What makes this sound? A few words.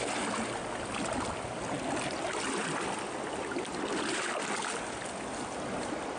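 river water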